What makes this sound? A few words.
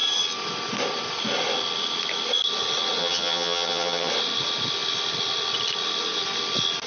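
table saw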